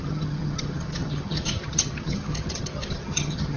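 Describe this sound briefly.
Eating by hand: chewing, lip smacks and fingers clicking against steel plates as rice is mixed and scooped.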